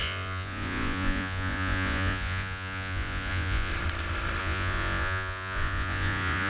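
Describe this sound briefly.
KTM supermoto motorcycle engine heard from on board, revving up and shifting through the gears: its pitch climbs and drops back at each shift, several times.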